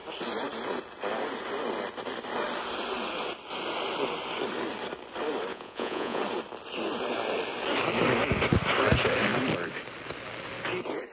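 Speech from a portable FM radio's small speaker, indistinct and mixed with hiss. A louder burst of noise comes in during the last few seconds.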